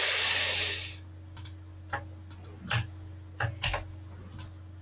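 A short breathy hiss that fades out within the first second, then a scattering of single computer mouse clicks at an uneven pace as a 3D rig is posed, over a faint steady electrical hum.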